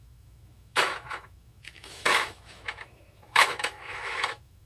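Several short clacking rattles of hard plastic from a children's slide-track toy, its small plastic figures clattering along the plastic track.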